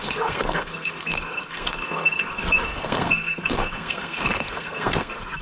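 Hurried footsteps crashing and crackling through dry leaf litter, twigs and brush on a forest slope, with a small bell jingling steadily throughout.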